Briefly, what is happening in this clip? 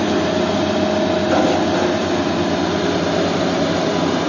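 Heavy diesel engines of a Hitachi crawler excavator and Mitsubishi dump trucks running steadily, with a handful of sharp knocks and clanks as the bucket works and drops gravel into a steel truck bed.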